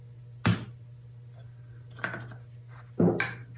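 Steel claw hammer tapping a small nail into a thin wooden toy-kit part on a wooden workbench. About five light strikes come unevenly spaced, the last three close together near the end, the loudest a little past three seconds in.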